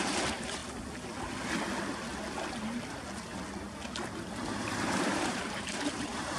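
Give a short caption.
Sea waves breaking and washing on the shore.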